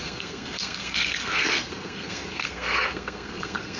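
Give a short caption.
Close-up eating sounds of a burrito being chewed: soft scattered mouth clicks and smacks.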